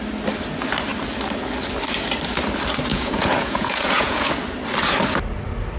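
A handful of paper flyers rustling and crinkling as they are pulled out of a crammed metal mailbox, a busy run of crackles that stops abruptly about five seconds in.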